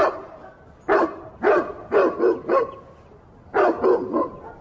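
A dog barking: about nine short, sharp barks in uneven runs, with a brief pause in the middle.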